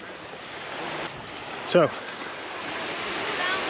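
Small waves washing up on a sandy beach: a steady hiss of surf that slowly swells over the few seconds.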